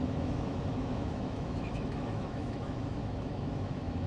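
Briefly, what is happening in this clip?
Steady cabin noise of a 2003 Acura MDX cruising at highway speed: tyre and road noise with a low hum.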